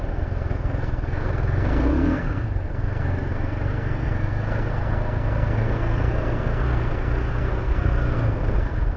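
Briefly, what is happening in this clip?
Kawasaki KLR 650's single-cylinder four-stroke engine running steadily while the bike rides a dirt trail.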